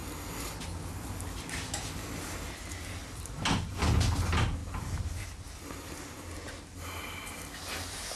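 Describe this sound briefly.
Small clicks, knocks and rustles of hands handling electrical wiring and plastic connectors while wiring up a heated grip. A few sharp clicks stand out, with a steady low hum underneath.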